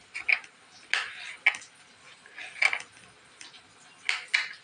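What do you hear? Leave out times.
Kitchen knife slicing and chopping a green capsicum on a cutting board: a string of crisp, irregular cuts as the blade goes through the pepper flesh and taps the board.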